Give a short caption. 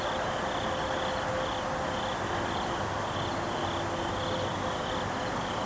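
Insects chirping in a steady pulsing rhythm over a low, steady distant rumble.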